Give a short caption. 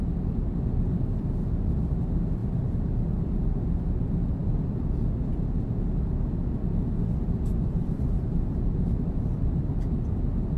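Airplane cabin noise in flight: a steady low rumble of engines and airflow.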